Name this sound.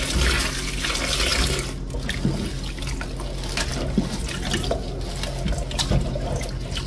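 sink water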